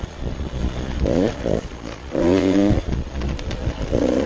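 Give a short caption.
2023 GasGas 85 cc two-stroke motocross bike engine revving up and down continually as it is ridden along a dirt trail, heard from the rider's helmet camera.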